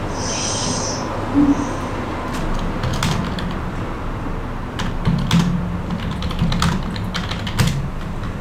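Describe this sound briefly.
Computer keyboard typing: irregular key clicks.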